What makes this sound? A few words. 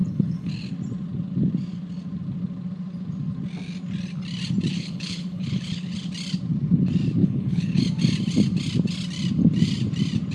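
bird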